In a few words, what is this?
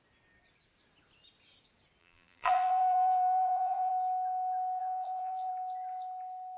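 ringing tone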